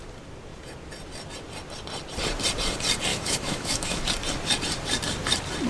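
A broad-bladed cleaver sawing back and forth through the flesh and cartilage of a large stingray's wing, in quick rasping strokes that get louder about two seconds in.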